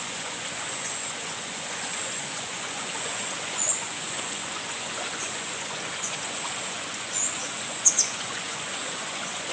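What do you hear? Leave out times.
Water rushing and churning along a narrow concrete-lined irrigation channel, a steady flowing noise.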